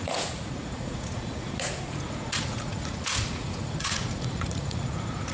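Sharp, crisp clicks of a Tomb guard's metal-tapped shoes striking the marble plaza. There are five clicks, the first the loudest, then roughly one every three-quarters of a second.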